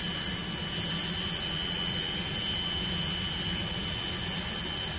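Police helicopter's turbine engine and rotors running steadily: a low drone with a thin, steady high whine over it.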